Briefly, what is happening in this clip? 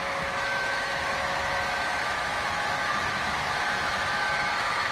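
Long model freight train running past, pulled by ScaleTrains SD40-2 and SD45 diesel locomotives: a steady mechanical hum with a few held whining tones over the rolling of the cars on the track.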